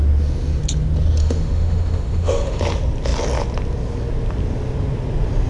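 Handling noise on a body-worn action camera: a low rumble with rustling scrapes of clothing and gear against it, a sharp click about half a second in and louder scraping around the middle.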